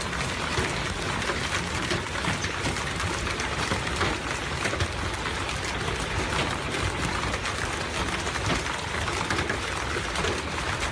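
Torrential rain driven by strong wind, a loud, steady hiss with a dense patter of drops hitting close by.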